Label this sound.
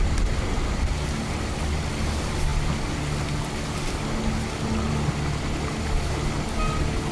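motorcycle engine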